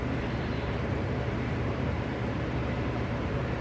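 Steady whir of an electric fan with a low motor hum underneath, even throughout.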